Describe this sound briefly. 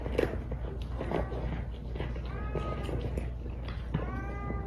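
A cat eating dry kibble from a bowl.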